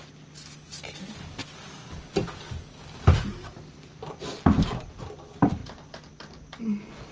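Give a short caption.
Gloved hands tearing and crinkling material at a wall, with scattered sharp knocks.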